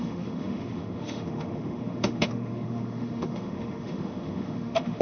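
Steady low hum in a parked car's cabin, likely the engine idling, with two sharp clicks a little over two seconds in and a quick cluster of clicks near the end.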